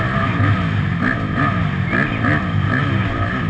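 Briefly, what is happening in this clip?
Yamaha motocross bike's engine being ridden hard, its revs rising and falling in quick sweeps as the throttle is opened and closed.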